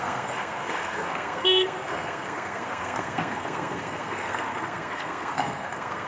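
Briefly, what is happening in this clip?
Steady rush of floodwater flowing across a street.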